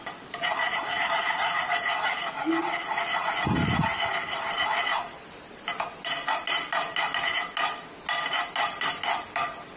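A metal spoon stirring sugar as it melts for praline in a nonstick frying pan. There is a steady scraping for about five seconds, with a dull bump near the middle. Then come quick clinking strokes against the pan, about four a second.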